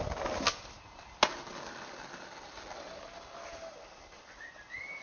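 Skateboard wheels rolling over rough pavement, with two sharp clacks of the board under a second and about a second in. The rolling then fades away.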